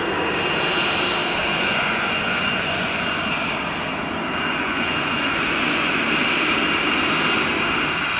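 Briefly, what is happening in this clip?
Business jet's turbofan engines at taxi power.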